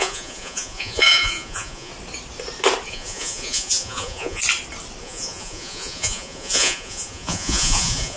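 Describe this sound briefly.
Eating by hand: chewing and lip smacks with scattered small clicks and knocks of plates and a plastic cup.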